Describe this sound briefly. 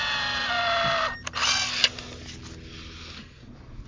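Battery-powered tool's electric motor whining in two long runs.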